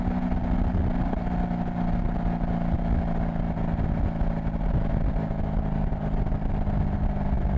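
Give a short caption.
Chevrolet Corvette V8 through its stock NPP exhaust, driving.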